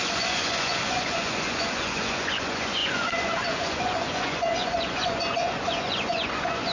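Chickens clucking, with quick high chirps that come thick and fast from about two and a half seconds in. A hiss from the curry pot on the wood fire, just after liquid is poured in, dies away over the first couple of seconds.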